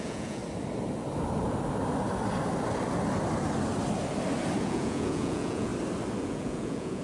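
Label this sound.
ocean waves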